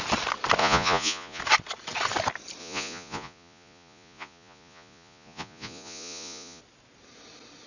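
Handling noise from a camera being picked up and moved close: rustling and a quick run of knocks and clicks, then a few faint single clicks and a short hiss about five and a half seconds in.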